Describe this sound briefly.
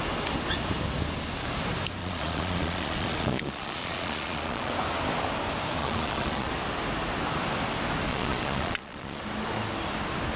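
Busy city street traffic: cars driving past close by with steady engine and tyre noise.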